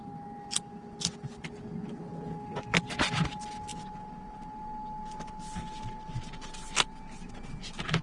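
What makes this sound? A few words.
packing tape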